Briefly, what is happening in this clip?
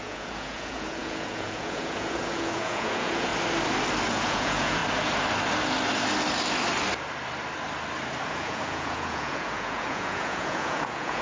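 Buses driving past along a town street amid general traffic, engines running and growing louder as the first bus nears.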